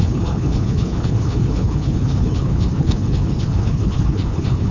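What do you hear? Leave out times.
Shiba Inu panting with its mouth open, quick even breaths, over a steady low rumble.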